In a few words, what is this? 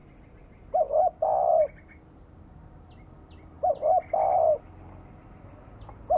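dove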